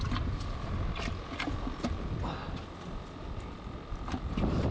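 Wind buffeting the microphone, with scattered clicks and knocks of fishing gear and a bait bucket lid being handled, and a faint steady hum that stops near the end.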